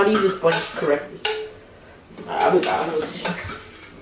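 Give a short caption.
Metal spoon and chopsticks clinking and scraping against ceramic bowls and a pot while eating.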